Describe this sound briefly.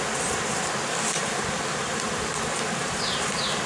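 Lined paper being folded and creased by hand on a hardbound diary cover: faint rustles over steady background noise.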